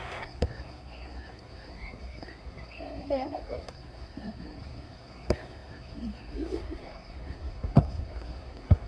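Steady high drone of insects, with a few sharp thuds of a football being kicked on artificial turf, the loudest about seven and a half seconds in. A brief wavering call, like a child's voice, comes about three seconds in, and there are a few bird chirps.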